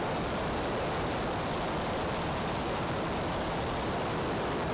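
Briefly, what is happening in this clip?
Steady rush of wind over the microphone of a camera mounted on a 2.55 m RC Piper PA-18 in flight, with the steady hum of its electric motor (6S, 2.5 kW) and propeller underneath.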